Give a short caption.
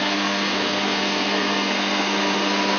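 Samsung WF8804RPA front-loading washing machine on its final spin: the drum spins at speed with a steady motor hum and whine.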